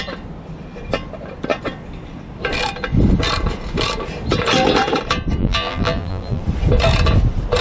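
A ratchet spanner clicking as it drives a masonry screw bolt into a concrete wall. A few single clicks come first, then repeated bursts of rapid ratcheting from about two and a half seconds in.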